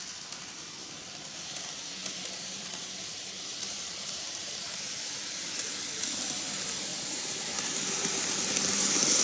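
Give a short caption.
N-gauge model trains (Keihan 600 series) running on TOMIX canted double track.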